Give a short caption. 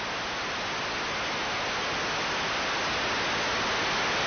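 Analogue television static: an even hiss of white noise, growing steadily louder.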